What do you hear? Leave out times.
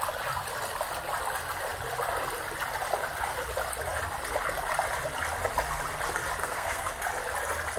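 Steady trickling of running water, with a low fluctuating rumble underneath.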